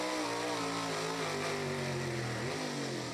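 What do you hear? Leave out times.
Chevrolet pickup's engine under full throttle during a truck pull.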